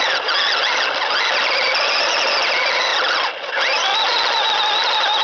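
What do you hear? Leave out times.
LaTrax Teton RC truck's electric motor and gears whining loud and close, heard from a camera on the truck, the pitch sweeping up and down with the throttle as it drives.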